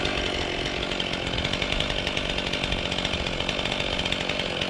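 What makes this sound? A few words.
chainsaw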